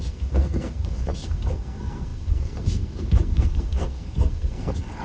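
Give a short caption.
Felt-tip pen writing block capitals on paper: faint, short scratching strokes, one after another.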